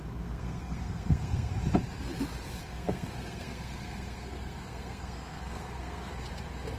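Car engine idling, a steady low rumble heard inside the cabin, with two sharp knocks about a second in and again half a second later.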